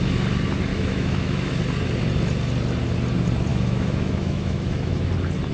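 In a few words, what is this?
truck engine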